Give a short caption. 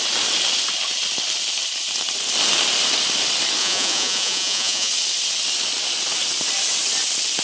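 Chopped red onions sizzling in hot oil in a wok.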